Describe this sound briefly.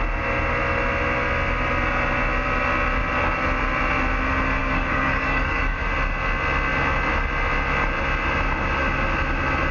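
BMW motorcycle engine under hard acceleration at high speed, heard from the rider's seat with wind rush.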